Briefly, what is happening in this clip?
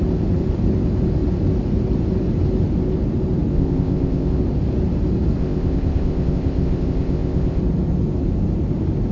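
Steady cabin noise of an Airbus A320-family airliner on approach: a low engine and airflow rumble heard from inside the cabin, with a steady hum running through it.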